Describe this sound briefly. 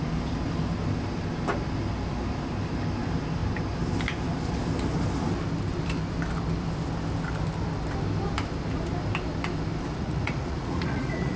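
Dishes and cutlery clinking now and then, a few sharp clinks and knocks over a steady low hum.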